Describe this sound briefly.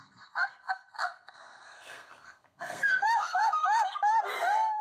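A girl laughing.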